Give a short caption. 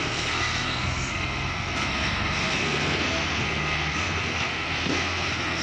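Diesel engines of tractor-trailer container trucks running as they manoeuvre at low speed.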